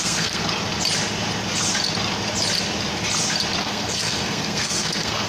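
Automatic tube filling and sealing machine running: a steady motor hum under short hisses of its pneumatic system, one about every three-quarters of a second as the turret steps from station to station.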